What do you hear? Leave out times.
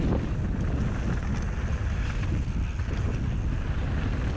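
Steady wind rushing over the microphone of a mountain bike's first-person camera at speed, mixed with the rumble of the tyres rolling over the dirt and gravel trail.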